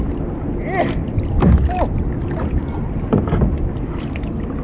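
A kayak on open water under a steady low hum, with a few short falling swishes or creaks against the hull; the loudest comes about one and a half seconds in.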